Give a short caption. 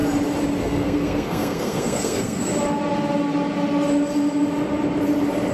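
Train running through a tunnel, heard from on board.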